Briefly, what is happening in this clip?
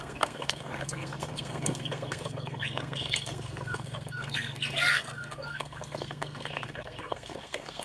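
Young chickens pecking feed from a plastic tray and a metal bowl: a steady patter of beak taps.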